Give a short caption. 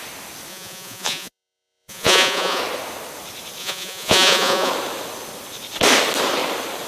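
Consumer firework cake with mine and flying-fish effects, firing shot after shot.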